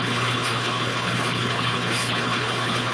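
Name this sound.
lathe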